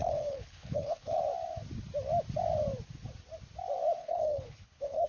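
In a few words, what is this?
dove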